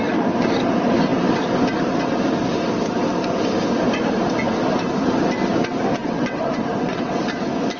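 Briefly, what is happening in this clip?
Metal spatula clanking and scraping on a large flat iron tawa as onions and tomatoes are chopped and stirred, in quick irregular strikes, over a steady sizzle of frying.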